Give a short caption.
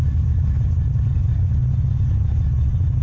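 A steady, loud low rumble of a moving vehicle, with faint voices in the background.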